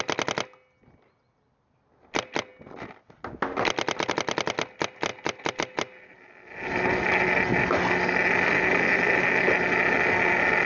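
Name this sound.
paintball marker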